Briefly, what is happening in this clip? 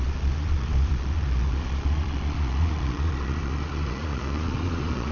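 Diesel engines of a line of laden trucks approaching with a steady low drone.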